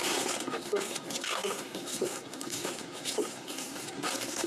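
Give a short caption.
Plastic-wrapped tissue packs crinkling and rustling as they are pushed and stacked onto a wooden shelf, with soft knocks and taps as they land.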